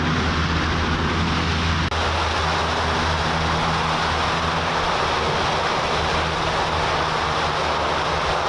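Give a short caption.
U.S. Navy LCAC hovercraft running under power: the steady loud roar of its gas turbines, ducted propellers and lift fans, with a low drone and a rushing of air and spray. The sound shifts abruptly a few times.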